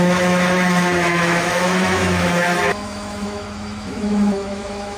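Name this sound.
orbital sander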